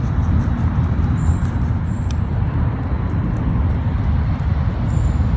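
Wood fire burning in a stone fire pit: a steady low rumble with a few faint crackles.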